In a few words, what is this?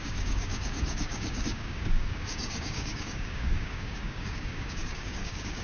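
marker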